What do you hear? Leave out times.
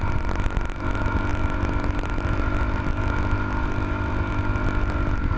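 Dual-sport motorcycle engine running under way on a gravel dirt road, its note easing and picking up again a few times with the throttle.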